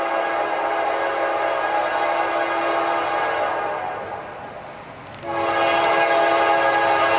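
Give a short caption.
Diesel locomotive air horn sounding a chord in two long blasts.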